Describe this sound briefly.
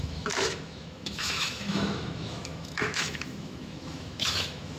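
Dry field soil being crumbled and scooped by hand in a steel tub and dropped into a plastic tub: a few separate gritty rustling bursts.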